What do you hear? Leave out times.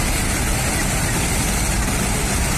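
Fountain jets splashing steadily, a constant watery hiss mixed with city traffic and people's voices.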